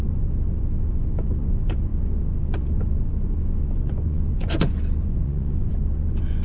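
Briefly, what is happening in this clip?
Steady low rumble inside a parked truck's cab.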